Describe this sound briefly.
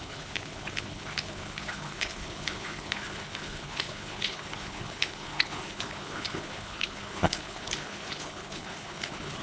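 French bulldog puppy eating wet dog food off a plate.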